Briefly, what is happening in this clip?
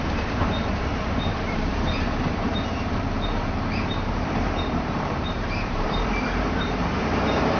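Volvo B7RLE single-deck bus's rear-mounted diesel engine and drivetrain running on the move, heard from inside the saloon, with steady road noise.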